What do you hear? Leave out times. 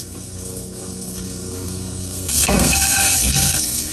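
Shredded red cabbage sizzling in hot oil in a pot as it is stirred with a wooden spatula.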